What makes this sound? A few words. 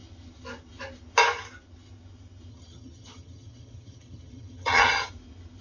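spoon on pan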